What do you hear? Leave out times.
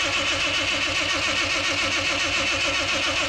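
Triumph engine cranked over by its starter motor in two long, even, rhythmic bursts with a short pause between. It turns over without firing or catching.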